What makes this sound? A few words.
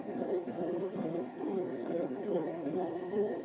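gear cutter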